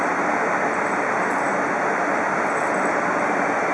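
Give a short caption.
E5 series Shinkansen train moving slowly along a station platform: a steady rumble of wheels and running gear, growing slightly louder as it draws nearer.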